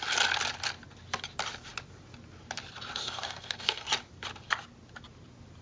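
Wooden matchsticks handled in and taken from their small box: a rustling at the start, then scattered light clicks as the sticks knock together and are set down.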